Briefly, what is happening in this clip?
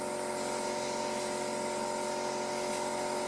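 Drywall texture hopper gun spraying knockdown mud on compressed air, with its air compressor running: a steady hiss of air over a constant motor hum, without a break.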